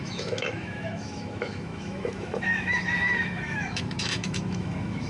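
A rooster crowing once, a long call about two and a half seconds in, with a few sharp clicks and knocks of a washing machine motor being handled.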